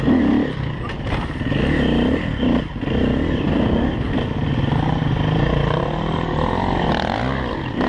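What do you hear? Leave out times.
Husaberg FE350 dirt bike's single-cylinder four-stroke engine running under load while ridden off-road, its revs rising and falling with the throttle over rough ground.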